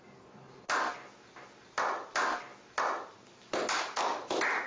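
A slow clap: single hand claps about a second apart, quickening and overlapping into faster clapping from several people near the end.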